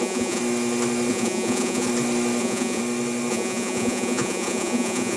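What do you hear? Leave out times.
Electric potter's wheel running with a steady electrical hum, while a clay vase is shaped on it by hand and rib.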